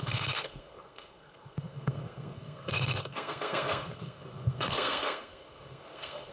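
Airsoft rifle firing on full auto in short bursts: three or four rapid strings of shots, each less than a second long.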